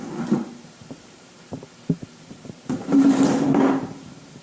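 A plastic milk crate is set down on a concrete floor with one sharp clack about three and a half seconds in, after a few light knocks.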